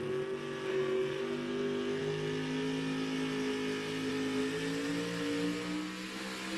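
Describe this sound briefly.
Modified 4x4 pulling-truck engines at high revs under full load, dragging a weight-transfer sled.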